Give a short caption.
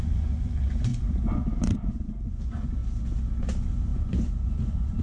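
Fishing boat's engine running steadily, a deep, even rumble heard from inside the wheelhouse.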